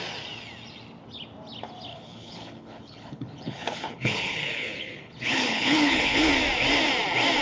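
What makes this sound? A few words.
drill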